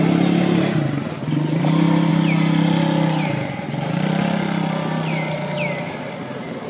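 An engine running in swells of a second or more, dipping between them, with bird chirps that slide down in pitch several times over it.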